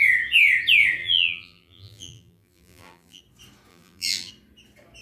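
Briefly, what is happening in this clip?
Caged songbirds singing and calling.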